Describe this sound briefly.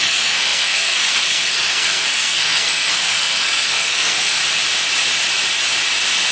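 Friction stir welding machine working an aluminium plate, its rotating tool travelling along the seam under cooling nozzles aimed at the weld. A loud, steady hiss that does not change.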